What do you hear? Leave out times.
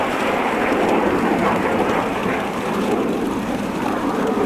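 Navy jet fighter flying over in the distance.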